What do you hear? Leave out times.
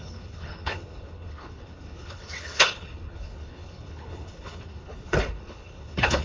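A few sharp knocks and clicks.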